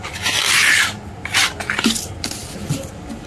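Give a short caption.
Paper scratch-off lottery ticket torn from the book along its perforation.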